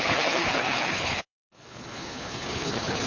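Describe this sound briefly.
Waterfall and rocky stream water rushing in a steady, even roar.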